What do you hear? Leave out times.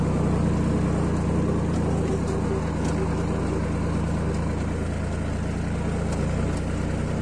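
Farm tractor's diesel engine running steadily while driving, heard from the driver's seat.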